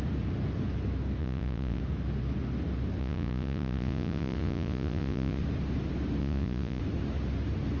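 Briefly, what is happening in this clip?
Ferry under way: a steady low rumble of the engines mixed with the rush of the churning wake behind the stern, with wind on the microphone.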